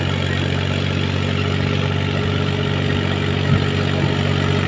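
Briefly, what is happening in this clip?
Massey Ferguson 7235 tractor's diesel engine running steadily under load as it pulls a disc harrow through a field.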